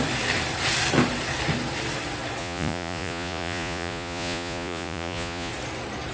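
Lentil cooking water sizzling and bubbling in a hot saucepan of toasted rice, just poured in. A silicone spatula stirs and knocks against the pan a few times in the first couple of seconds.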